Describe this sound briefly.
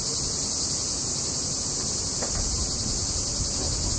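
A chorus of cicadas buzzing in one steady, unbroken high-pitched drone.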